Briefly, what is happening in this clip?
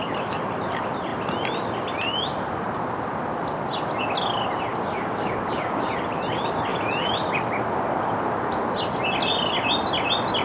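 Small birds chirping, short rising and falling calls again and again, over a steady outdoor background hiss.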